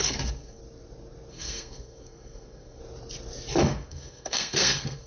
Sound effects > Objects / House appliances
OBJCont-Samsung Galaxy Smartphone, CU Toolbox, Unlatch, Open, Close, Latch Nicholas Judy TDC
A toolbox unlatch, open, close and latch.
open, latch, Phone-recording, foley, unlatch, toolbox, close